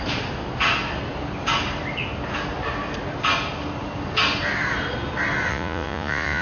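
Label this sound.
crow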